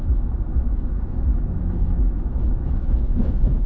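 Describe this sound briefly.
Car driving at steady speed: a loud, constant low rumble of road and engine noise, with a faint engine hum that comes and goes.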